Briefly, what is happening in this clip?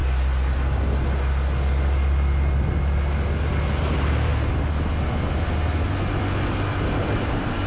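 Yamaha M-Slaz single-cylinder motorbike engine running on the move, its pitch wavering with the throttle, over steady road and traffic noise.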